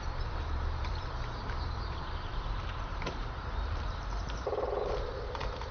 all the mornings of the ... - mar 3 2013 sun
Maribor, Slovenia, 3 March 2013, ~09:00